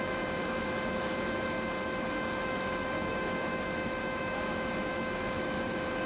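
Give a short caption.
Silja Symphony cruise ferry's machinery droning steadily as the ship gets under way: a low rumble with a constant whine and its overtones on top.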